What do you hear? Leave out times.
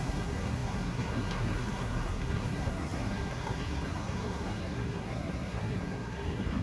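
City street traffic rumbling steadily.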